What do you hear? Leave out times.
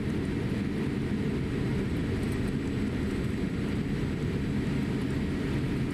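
Steady low drone inside the cabin of a Boeing 787-8 taxiing on the ground at taxi power.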